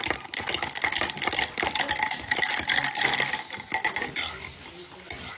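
A metal table knife stirring an iced drink in a glass mug, clinking quickly and unevenly against the glass and the ice cubes. The clinking trails off near the end.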